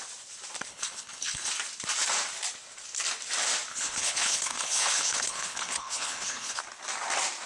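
Rustling and scraping of a phone being handled, with fingers and clothing rubbing over its microphone: a string of short swishes and a few sharp clicks.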